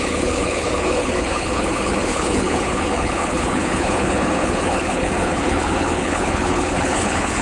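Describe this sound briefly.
ShaktiFarm nine-fan paddy thresher running steadily under load, driven through the PTO by a Sonalika DI 42 RX tractor, whose 42 hp engine runs beneath the drone of the threshing drum and fans.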